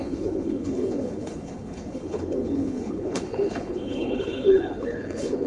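Domestic pigeons cooing steadily, several voices overlapping, with a few sharp clicks.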